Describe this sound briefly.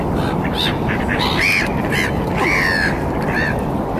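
Waterbirds calling.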